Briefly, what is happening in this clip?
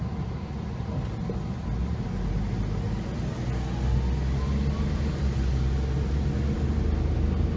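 Street noise as a Hankai tram passes by.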